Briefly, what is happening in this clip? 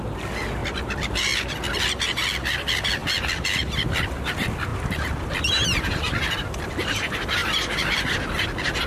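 A flock of black-headed gulls calling constantly, many harsh cries overlapping, with sharp flutters and clicks among them. A steady low rumble runs underneath.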